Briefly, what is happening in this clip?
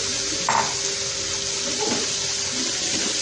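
A wooden spatula stirring soaked rice into fried potatoes and peas in a nonstick frying pan, over a steady soft sizzle of hot oil.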